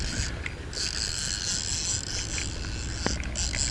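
Steady background noise on a sportfishing boat at sea: a low engine drone with wind and water hiss, and a single short click about three seconds in.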